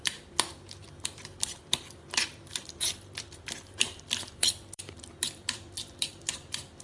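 Metal fork mashing avocado in a stainless steel bowl, its tines clicking against the bowl in quick irregular taps, about three a second.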